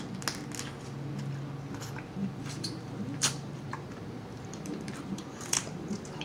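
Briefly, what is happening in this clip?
King crab leg shells cracking and snapping by hand, with wet clicks and smacks of crab meat being pulled out and chewed close to the microphone.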